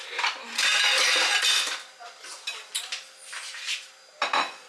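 Plates clattering: a rattling clatter about a second long near the start, then a few sharp clinks.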